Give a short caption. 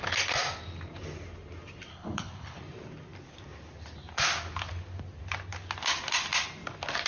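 Sharp plastic clicks and snaps from a spring-loaded soft-bullet toy pistol being loaded and worked.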